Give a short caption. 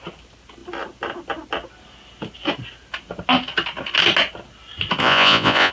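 Paper and plastic rustling with small clicks as documentation is handled and put back into a guitar case.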